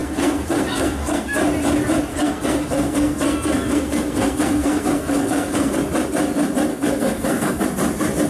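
Steam locomotive passing at low speed, its exhaust chuffing in an even rhythm of about four chuffs a second with a hiss of steam and a steady tone underneath.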